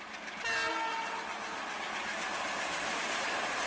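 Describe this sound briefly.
WDM3D diesel-electric locomotive working uphill on a gradient at the head of an express train.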